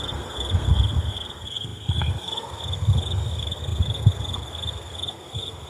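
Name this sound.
cricket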